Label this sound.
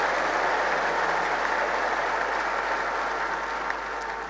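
applause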